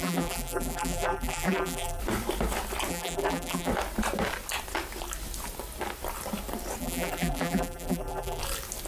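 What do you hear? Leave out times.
A man chewing and biting as he eats chicken and rice with his fingers, with many small, irregular mouth clicks.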